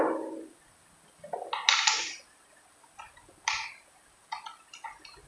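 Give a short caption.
Steel air-hose quick coupler (SP20) being worked by hand and pushed onto a nail gun's PM20 plug: a few separate short metallic scrapes and clicks.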